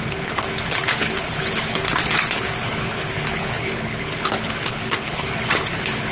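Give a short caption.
Sausages sizzling in a hot frying pan: a steady frying hiss with three bursts of sharp crackling pops as more sausages go into the bubbling fat.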